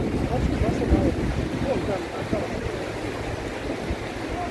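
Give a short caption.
Wind buffeting the microphone over the rush of sea water and waves.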